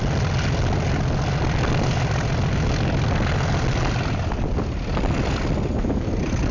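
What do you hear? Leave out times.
Class 37 diesel locomotive's English Electric V12 engine working hard under full power.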